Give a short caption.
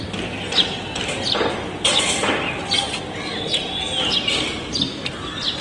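A bird chirping over and over.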